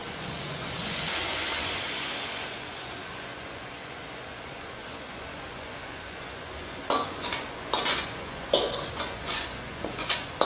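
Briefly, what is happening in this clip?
Hot wok set down with a knock.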